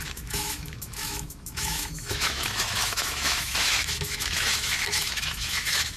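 Paper towel rubbing and scrubbing around a pool cue ferrule and freshly glued jump tip, wiping off excess CA super glue: a dry, scraping rub with many small ticks.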